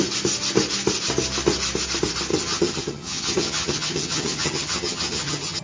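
Steel-wool scrubber scouring back and forth over the outside of a metal kadai, about three strokes a second, working dishwashing liquid and baking powder into burnt-on oil grime.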